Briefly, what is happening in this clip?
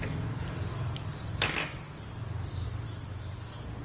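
Hand-sewing handling noises as tulle fabric and thread are worked by hand.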